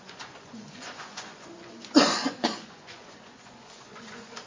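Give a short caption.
A person coughing in a quiet hall.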